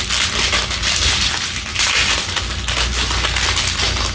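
Crinkling and crackling of small plastic packaging being handled and pulled open, with a sharper crackle about two seconds in.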